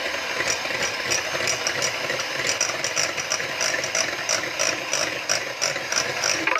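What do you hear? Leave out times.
Electric hand mixer running steadily as its beaters whip eggs in a glass bowl, with a regular clicking over the motor's whir. The eggs are being beaten alone into a foam so the cake comes out light.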